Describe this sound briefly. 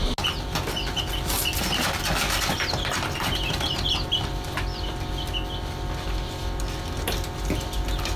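Young chicks peeping.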